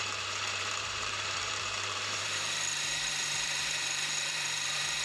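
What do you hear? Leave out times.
Milling machine spindle running a coated four-flute end mill through a metal workpiece.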